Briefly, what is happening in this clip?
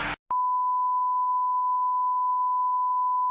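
A steady 1 kHz test tone.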